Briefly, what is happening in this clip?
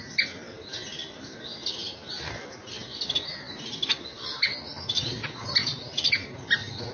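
Aviary of long-tailed finches calling: many short, sharp chirps scattered throughout.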